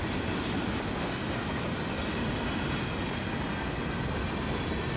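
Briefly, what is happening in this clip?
Freight cars of a CSX manifest train (covered hoppers and tank cars) rolling past: a steady rumble of steel wheels on rail with clickety-clack over the joints and a few sharp clanks.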